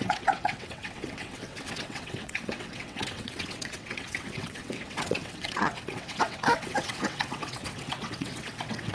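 A mother dog and her puppies lapping and licking wet puppy mash from a bowl and plate: a faint, irregular run of small wet tongue clicks.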